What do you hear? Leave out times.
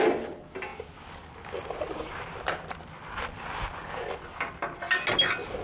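Cordless drill spinning bolts out of a lawn tractor's sheet-metal belt-guard cover.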